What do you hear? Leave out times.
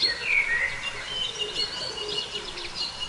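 Wild songbirds singing and calling: overlapping bursts of short chirps, trills and whistled phrases, with no pause longer than a moment, over a faint steady outdoor background.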